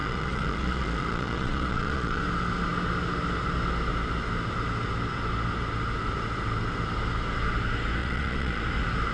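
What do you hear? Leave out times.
Single-engine piston airplane's engine and propeller droning steadily, heard from inside the cockpit on approach to landing.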